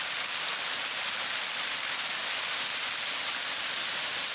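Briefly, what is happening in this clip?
Shiraito Falls, a wide curtain of many thin streams of water spilling over a moss-covered rock face into a pool, making a steady, even rushing and splashing.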